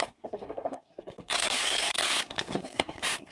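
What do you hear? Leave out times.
Leafy tree branches rustling and cracking as they are pulled and broken by hand, in irregular bursts with sharp snaps.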